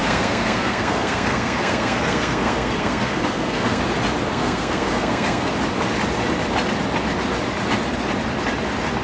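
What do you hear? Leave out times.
Union Pacific freight train cars (boxcars and covered hoppers) rolling past at close range.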